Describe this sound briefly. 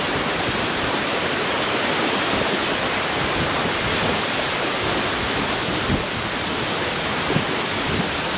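Whitewater rushing steadily around a kayak running rapids in a rock canyon.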